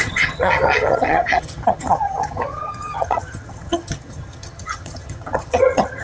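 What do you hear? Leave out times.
Chickens clucking and calling.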